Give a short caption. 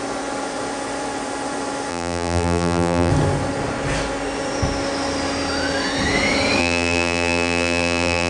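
Mazak CNC lathe starting a rerun of an OD threading cycle.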